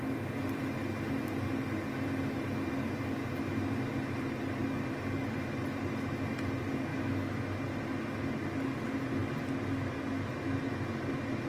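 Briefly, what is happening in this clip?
A steady mechanical hum: a low drone with a faint, thin high whine above it, unchanged throughout.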